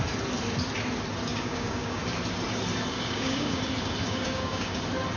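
Water running steadily in a cold plunge tub, with a faint hum underneath.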